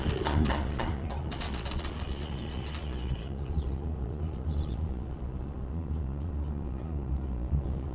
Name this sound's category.
Sound effects > Vehicles